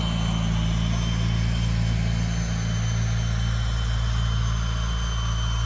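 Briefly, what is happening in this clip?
Farm tractor engine running steadily while it pulls a two-row corn planter through a field, with a steady high whine that wavers slightly in pitch.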